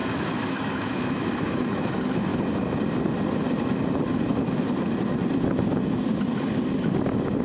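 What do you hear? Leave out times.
Irish Rail 071 class diesel locomotive, an EMD 12-cylinder two-stroke, running under way, heard from an open train window: a steady loud drone of engine, wheels and rushing air.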